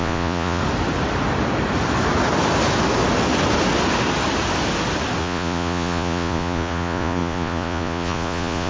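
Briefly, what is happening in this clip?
Surf breaking and washing up a sandy beach.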